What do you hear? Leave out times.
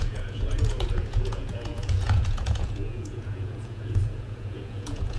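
Computer keyboard being typed on: irregular clusters of short key clicks, over a low steady hum.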